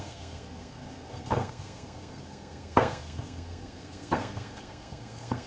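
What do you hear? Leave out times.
Kitchen knife cutting cooked octopus on a wooden cutting board: a series of sharp knocks.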